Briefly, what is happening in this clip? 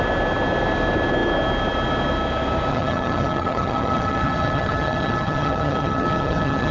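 Helicopter turbine and rotor heard from inside the cabin during the descent onto a helipad: a steady high whine over a low rotor drone.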